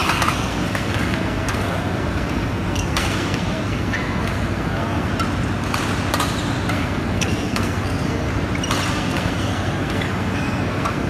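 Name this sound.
badminton play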